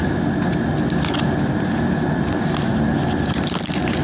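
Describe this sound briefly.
Plastic packaging crinkling and rustling in short scattered spells as a new smartphone is handled and slid out of its protective plastic sleeve.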